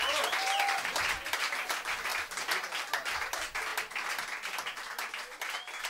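Small audience applauding, with a few cheers in the first second and a short high held whistle near the end; the clapping thins and fades out.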